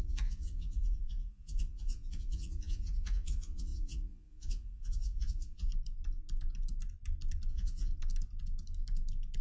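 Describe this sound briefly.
Rapid typing on a computer keyboard.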